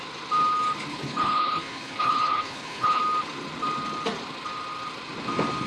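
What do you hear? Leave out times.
Forklift warning alarm beeping.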